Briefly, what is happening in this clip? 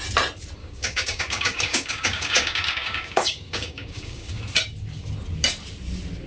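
A thick steel buffer-beam plate clanking and scraping on the steel bed of a hydraulic press as it is shifted and repositioned, with many sharp metallic knocks.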